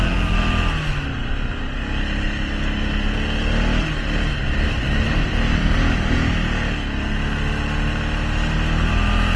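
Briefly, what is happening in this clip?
Arctic Cat 454 ATV's single-cylinder four-stroke engine running under way, its pitch rising and falling as the throttle is opened and eased off.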